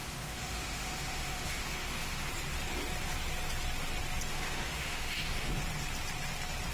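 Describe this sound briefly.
Crabs and corn in garlic butter sauce sizzling in a pan.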